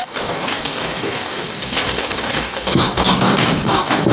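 Steady patter of rain, then about three seconds in a cleaver starts chopping raw pork on a cutting board in quick knocks, about three a second.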